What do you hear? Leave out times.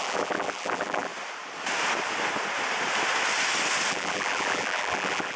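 Storm-driven lake waves breaking and splashing against a stone quay wall, with gale-force wind buffeting the microphone.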